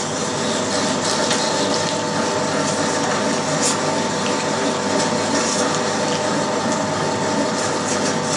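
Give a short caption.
Electric meat grinder with an 8 mm plate running with a steady motor hum while it minces lean pork.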